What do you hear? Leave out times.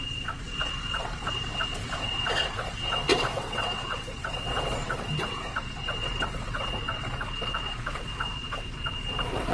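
Truck reversing alarm beeping steadily at an even rate over the low hum of the running engine, as the truck backs up to the loading dock.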